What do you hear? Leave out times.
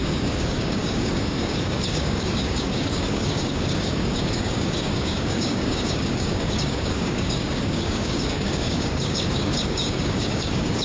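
Tree swallows chirping.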